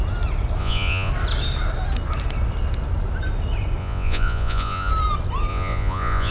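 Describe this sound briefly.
Many short, high chirping and squeaking animal calls come scattered and overlapping throughout, over a steady low rumble.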